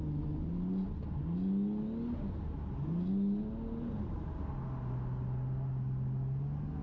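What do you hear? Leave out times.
Toyota JZX100 Mark II's straight-six engine heard from inside the cabin while drifting, the revs rising and falling again and again.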